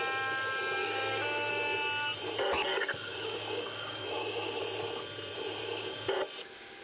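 CNC milling machine spindle running a chamfer mill along the top edge of an aluminium block: a steady machine whine with several held tones that shift in pitch about one and a half seconds in. The cutting sound stops and the level drops about a second and a half before the end, as the tool lifts clear of the part.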